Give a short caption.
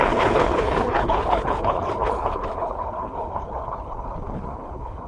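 Freight train passing right beside a ground-level microphone: a very loud, steady rushing rumble of wheels on rail, with wind from the train buffeting the microphone.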